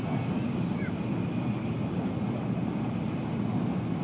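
Steady rumble of an N700-series Shinkansen running at speed, heard inside the passenger cabin.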